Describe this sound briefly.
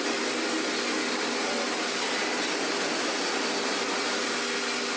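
Electric orbital sander running on a rosewood slab, a steady motor hum.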